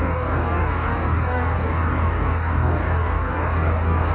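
River ferry's engine running with a steady low drone under an even rushing of water and air.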